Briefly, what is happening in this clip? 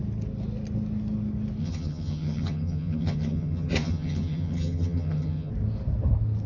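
Sharp metallic clinks and rattles of a chain-link fence being handled, a few times, over a steady low mechanical hum.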